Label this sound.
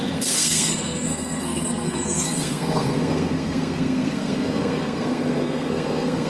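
garbage truck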